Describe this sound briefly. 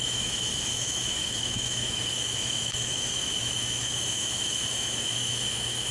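Night chorus of crickets and other insects, chirping steadily in a high-pitched drone.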